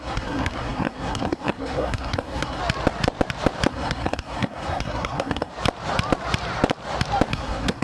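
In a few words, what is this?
fireworks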